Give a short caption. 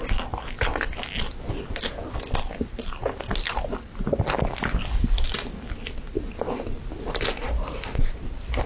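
Biting and chewing a crisp, flaky croissant-style pastry: the crust crackles and crunches again and again between quieter chewing.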